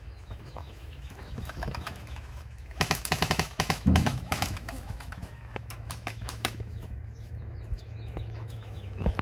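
Airsoft gun firing rapid full-auto bursts of BBs for about a second and a half, about a third of the way in. Scattered single clicks and taps follow, with a few more near the end.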